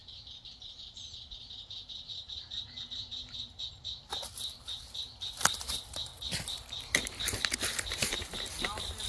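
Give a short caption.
Insects trilling steadily in a high, fast-pulsing chorus, with a low rumble underneath.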